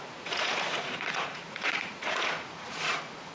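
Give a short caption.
Stiff cardboard gift boxes and their lids being handled.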